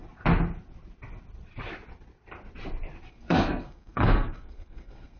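A series of thumps and knocks as leather boots are pulled off and dropped onto a hard floor, the two loudest close together after the middle.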